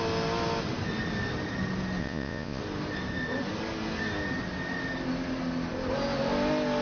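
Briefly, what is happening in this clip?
Porsche 911 rally car's flat-six engine heard from inside the cabin, driven hard.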